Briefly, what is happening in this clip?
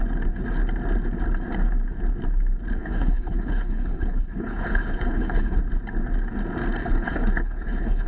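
Wind buffeting the microphone over a steady rumble from a camera on a moving ride, with uneven jolts from the ground.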